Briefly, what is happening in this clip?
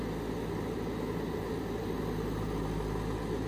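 Diesel engines of JCB backhoe loaders running steadily as their hydraulic arms dig.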